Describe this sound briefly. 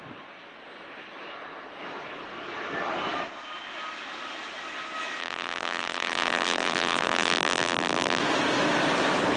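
Boeing 787-9 Dreamliner's Rolls-Royce Trent 1000 jet engines on final approach to land: a jet's rumble with a steady fan whine, growing louder as the plane nears.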